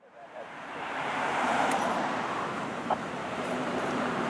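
Road traffic noise fading in over the first second: cars passing at a street intersection, with a low steady hum joining about three and a half seconds in.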